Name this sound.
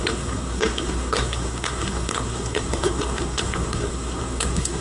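chewing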